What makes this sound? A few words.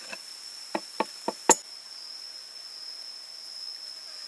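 mortar and pestle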